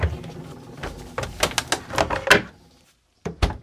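A quick run of sharp clicks and knocks, the loudest about two and a half seconds in, then a sudden cut to silence and a single low thump near the end.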